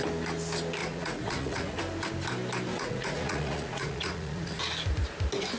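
Fork beating eggs in a ceramic bowl, clicking against the bowl's side about five times a second; the clicking stops about four seconds in.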